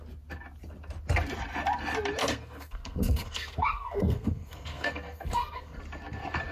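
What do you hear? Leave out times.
Knocks and rustles of a small device and its cord being handled.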